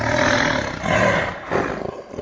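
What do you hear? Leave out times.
Tiger roaring and growling in a series of long, loud roars broken by short pauses.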